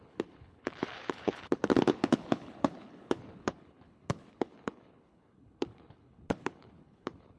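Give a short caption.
Fireworks display: a string of sharp bangs from aerial shells launching and bursting, with long stretches of dense crackling and hiss.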